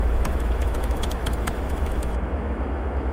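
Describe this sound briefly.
Typing on a laptop keyboard: scattered, irregular key clicks over a steady low hum.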